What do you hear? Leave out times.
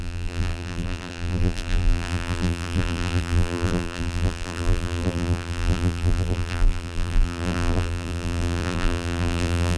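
Mountain bike rolling fast along a dirt singletrack: wind buffeting the camera microphone over tyre noise on dirt and the bike rattling over bumps.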